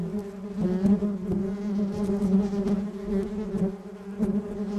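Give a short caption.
Bees buzzing together in a steady hum that swells and dips in loudness, its pitch wavering slightly.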